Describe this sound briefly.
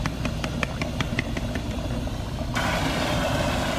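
Tap water running into a pedicure foot-spa basin.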